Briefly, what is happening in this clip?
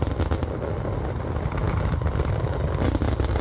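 Aerial fireworks display: a dense, continuous crackling and popping of many shells over a constant low booming rumble.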